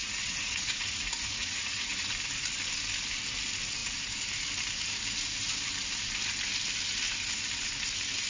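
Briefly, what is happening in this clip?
Small whole fish sizzling steadily in hot oil in a nonstick frying pan, being turned to fry the other side, with a few light clicks of metal tongs against the pan.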